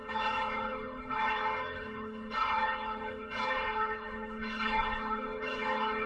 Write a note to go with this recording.
Saturday morning at the square in front of the big church. Sony PCM -D100